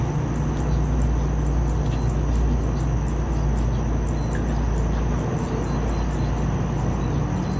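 Steady outdoor background noise: a constant low rumble with a thin, continuous high-pitched tone over it.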